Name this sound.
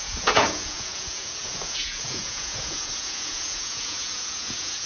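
water hose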